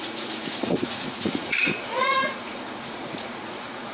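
A toddler's short high-pitched vocal sound about two seconds in, its pitch rising and then easing, preceded by a sharp click. Under it runs the steady hiss of a lawn sprinkler spraying water.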